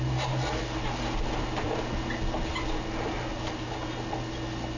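Steady low electrical hum under faint rustling and soft handling noises from a small white packet.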